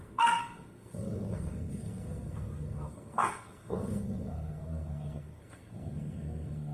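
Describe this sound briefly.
A French bulldog and a Staffordshire bull terrier growling at each other in play over a ball.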